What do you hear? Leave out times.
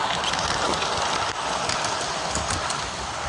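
Aristo-Craft G-scale 2-8-2 Mikado model locomotive running on its metal garden-railway track on a break-in run: a steady rolling rumble of wheels and drive with frequent sharp clicks.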